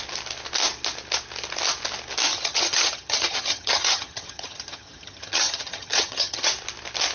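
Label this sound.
puzzle cube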